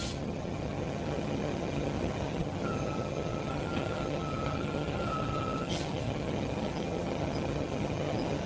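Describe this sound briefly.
The Cummins ISL diesel engine of a NABI 416.15 transit bus running, heard from the rear seats as a steady low rumble.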